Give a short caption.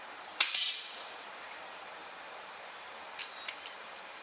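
A single shot from an FX Bobcat .22 PCP air rifle.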